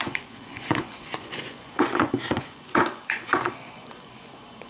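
Toddler's plastic fork and hands tapping and knocking on a plastic high-chair tray: about ten irregular knocks, most of them bunched between two and four seconds in.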